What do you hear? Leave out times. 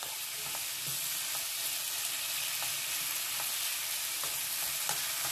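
Zucchini, onion and clams sizzling in oil in a nonstick wok, stirred with a wooden spoon that knocks and scrapes against the pan in short clicks.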